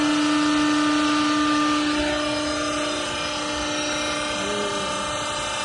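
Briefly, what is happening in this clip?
Rag baling press's hydraulic power unit running with a steady hum.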